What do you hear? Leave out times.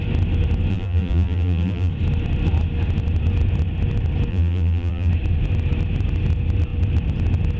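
Steady cabin noise inside an Airbus A320 airliner on approach with flaps extended.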